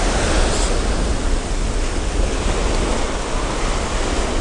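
Small waves breaking and washing up a sandy beach: a steady, loud rush of surf.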